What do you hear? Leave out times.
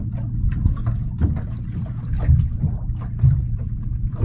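Water slapping and lapping against the hull of a small fishing boat in irregular splashes, over a steady low hum.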